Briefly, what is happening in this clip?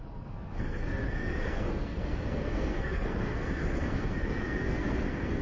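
Wind rushing over the microphone of a camera on a moving motorcycle, with the bike's engine running underneath and a faint high whine that wavers in pitch.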